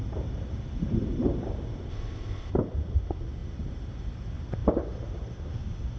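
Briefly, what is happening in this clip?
Fireworks going off: irregular bangs and booms over a steady low rumble.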